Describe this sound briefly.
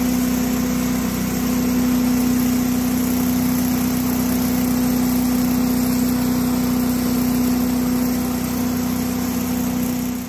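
Tractor-mounted 8-horsepower Little Wonder leaf blower running steadily at working speed, a constant engine-and-fan drone.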